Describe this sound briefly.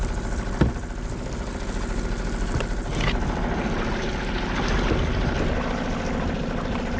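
Steady boat-engine drone with water sloshing and trickling around a kayak on the sea.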